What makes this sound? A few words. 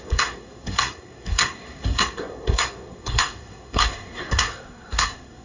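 metronome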